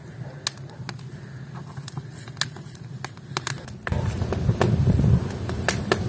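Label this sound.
wood fire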